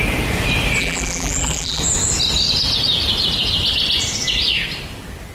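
Forest ambience: birds singing in high chirps and trills over a steady low rushing noise, fading out near the end.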